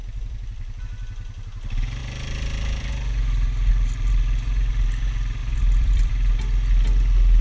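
Small engine of a farm motorbike running steadily. The note picks up about two seconds in and grows louder toward the end.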